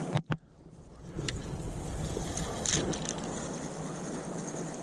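Two sharp clicks about half a second in, then a spinning reel being cranked to retrieve a lure over a steady rushing noise, with one more brief click near the middle.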